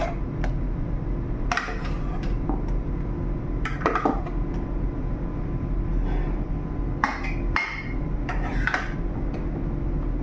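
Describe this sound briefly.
Metal spatula scraping and knocking against the stainless-steel freezing barrel of a Carpigiani batch gelato freezer and a steel bowl as the gelato is emptied out, in many short, irregular clicks and scrapes. A steady low hum runs underneath.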